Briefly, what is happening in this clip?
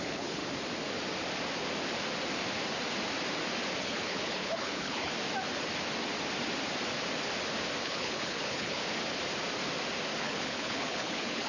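A waterfall plunging into its pool: a steady, unbroken rush of falling water.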